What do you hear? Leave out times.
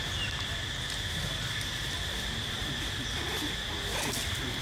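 Steady high-pitched insect drone.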